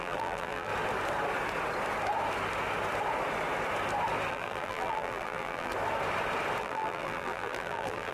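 Radio recording picked up from Sputnik 2: a steady hiss of static with faint pulses about once a second, which those who recorded it believed to be the heartbeat of the dog on board.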